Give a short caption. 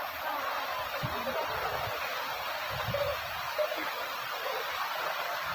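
Water pouring off an artificial rock waterfall into a shallow pool: a steady rushing.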